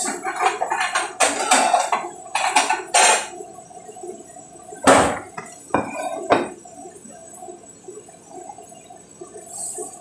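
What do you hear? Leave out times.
Kitchenware clinking and knocking.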